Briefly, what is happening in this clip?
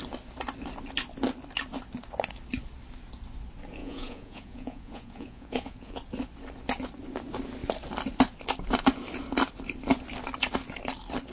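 Close-miked chewing of stir-fried pork cartilage: dense, crisp crunches and wet mouth sounds, the gristle snapping between the teeth.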